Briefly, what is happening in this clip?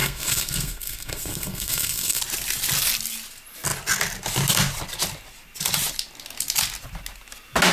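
Plastic wrap being torn off a hockey card box and foil card packs crinkling as they are handled, ending with a foil pack being torn open. The sound comes in several rustling, tearing bursts.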